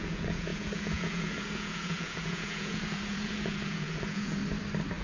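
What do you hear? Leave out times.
Brushless motors of a Removu R1 camera gimbal humming steadily, a low tone that steps in pitch now and then as the camera turns, picked up by the GoPro's own microphone. Under it runs the hiss of street traffic.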